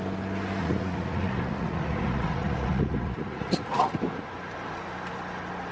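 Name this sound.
car interior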